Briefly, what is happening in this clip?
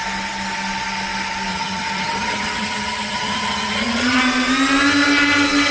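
Twin electric motors and propellers of an E-flite Twin Timber RC plane running at low throttle with a steady whine.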